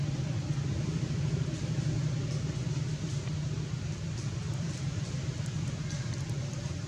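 Steady low engine rumble, unchanging throughout.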